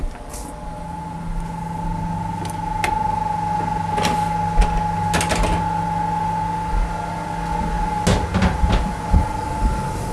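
Steady hum of shipboard machinery with a constant high whine, broken by several sharp knocks and clicks. The low part of the hum drops away at a loud knock about two-thirds of the way through.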